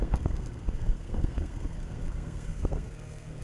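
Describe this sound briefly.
Motorcycle engine running at road speed, its pitch stepping up and down with the throttle, under heavy wind buffeting on the bike-mounted microphone.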